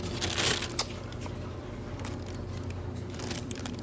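Tissue paper and a cloth drawstring dust bag rustling and crinkling as a slide is unwrapped from its packaging, loudest in the first second, then faint crinkles.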